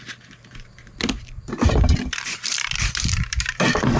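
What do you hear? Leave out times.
Aerosol spray-paint can hissing in irregular short and longer bursts as paint is sprayed onto the board.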